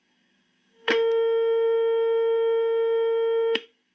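Vegaty Mod. S.T.4 signal tracer's loudspeaker sounding a steady, buzzy test tone picked up by the probe at the plate of a tube stage. It starts abruptly about a second in and cuts off sharply near the end, as the probe makes and breaks contact. The tone comes through loud and clear, the sign of the stage's gain and of a working signal tracer.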